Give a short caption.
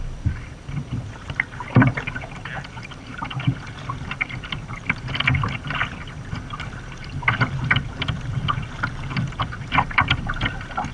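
Water splashing and lapping against the bow of a kayak as it is paddled, with irregular drips and splashes.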